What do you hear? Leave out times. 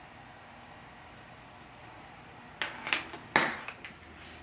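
Makeup items being handled.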